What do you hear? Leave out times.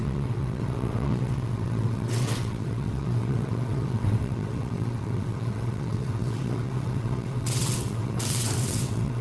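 A steady low hum of kitchen background.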